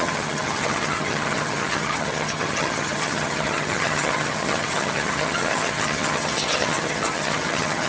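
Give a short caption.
Tractor running steadily in the field pulling a hay rake, heard from the seat, with the rake and tractor giving a continuous mechanical rattle and clatter.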